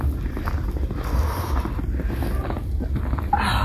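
Footsteps through fresh snow with wind rumbling on the phone microphone, as a plastic recycling bin is carried along. A short scraping rustle comes about three and a half seconds in.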